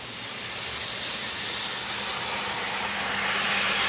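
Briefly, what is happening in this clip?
Steady rain falling on pavement and a wet street.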